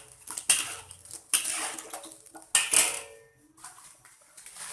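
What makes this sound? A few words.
spatula and wok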